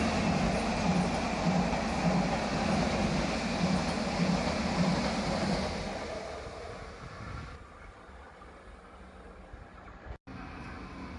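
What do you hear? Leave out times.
Trains passing a station platform: a train runs by with a regular beat of wheels on the rails.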